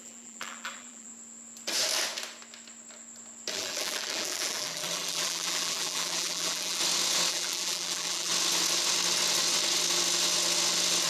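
Countertop electric blender blending ice cubes into chilled milk with cocoa and coffee: a clatter about one and a half seconds in, then the motor starts about three seconds in, runs loud and steady for about six seconds, and is switched off near the end, its pitch falling as it winds down.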